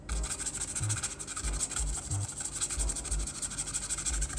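Stiff paintbrush bristles scrubbing back and forth over the painted plastic hood of an RC car body in rapid scratchy strokes, chipping the blue top coat off over a hairspray layer. The scrubbing stops just before the end.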